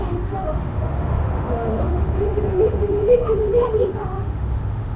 neoscenes: in-and-out burger stop
24 February 2011, 16:32